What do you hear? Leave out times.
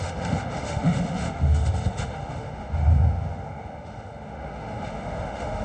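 Steady noise of a large, crowded hall: fans running and a low murmur of audience voices.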